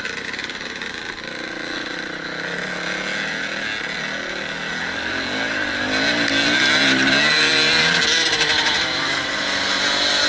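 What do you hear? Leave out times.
Dirt bike engine being ridden on a trail, its pitch rising and falling as the throttle opens and closes through the gears.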